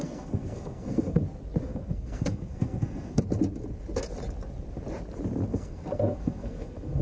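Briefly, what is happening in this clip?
Knocks and clatter on a bass boat's deck and water noise while a black bass is played, netted and lifted aboard, over a steady low rumble.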